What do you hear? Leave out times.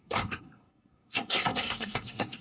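A deck of oracle cards being shuffled and handled, making runs of quick clicks.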